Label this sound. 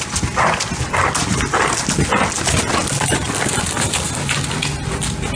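horse hooves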